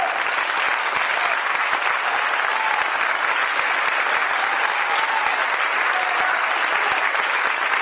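Auditorium audience applauding loudly and steadily at the end of a speech, with a few voices shouting over the clapping.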